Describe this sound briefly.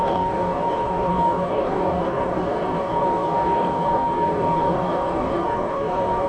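Steady background hiss under a constant high-pitched whine, with no distinct sounds standing out.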